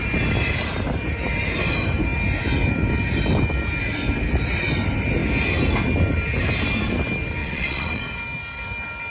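Canadian Pacific freight cars rolling past a level crossing, with a steady rumble of wheels on rail that swells every second or two as wheel sets pass. The crossing's warning bell rings steadily over it. The rumble fades near the end as the last car clears the crossing.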